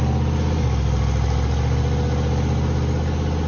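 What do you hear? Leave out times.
Twin-turbo LS V8 in a Camaro running on a chassis dyno at about 12 psi of boost.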